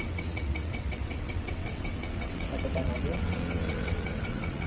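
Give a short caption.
Klaz automatic espresso machine's pump running steadily while pulling an espresso shot: a low buzz with a fast, even ticking.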